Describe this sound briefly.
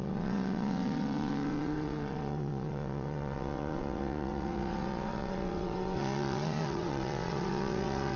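Chevrolet Camaro SS's 6.2-litre V8, freshly tuned, heard from inside the cabin as the car accelerates from a near stop up to highway speed. The engine note climbs and falls back several times as it shifts up through the gears.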